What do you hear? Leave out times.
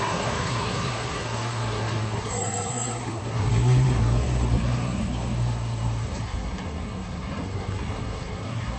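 Fire truck's diesel engine running in surges as it drives off down the street.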